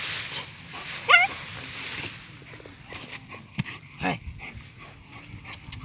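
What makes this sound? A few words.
dog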